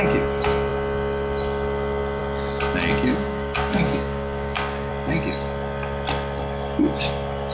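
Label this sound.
tally counter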